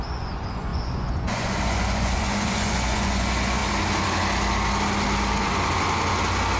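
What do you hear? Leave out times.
Road traffic passing close by.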